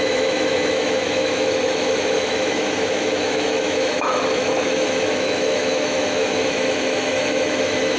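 Electric stand mixer running steadily at high speed, whipping egg yolks in its steel bowl for a hollandaise. A single short clink about three and a half seconds in.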